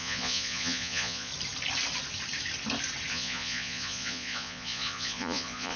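Water running from a handheld bath sprayer onto a puppy in a bathtub, splashing off her coat into the tub, with a couple of sharper splashes near the end.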